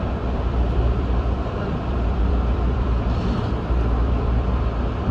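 Steady low hum and rumble inside an electric passenger train, heard from behind the driver's cab window as it stands or creeps along, with a single thump about four and a half seconds in.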